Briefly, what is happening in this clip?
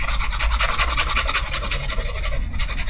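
Graphite pencil scratching on sketchbook paper in quick, repeated strokes.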